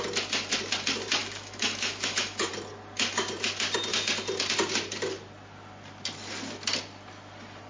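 Typewriter keys clacking in quick runs of strokes, then a few last strokes about a second later before the typing stops.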